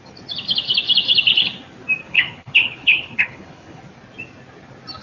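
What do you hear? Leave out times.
Small birds singing.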